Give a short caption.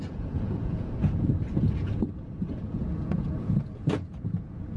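Steady low rumble of an Airbus A380's cabin while the aircraft is parked at the stand, with scattered short clicks and knocks, about five of them.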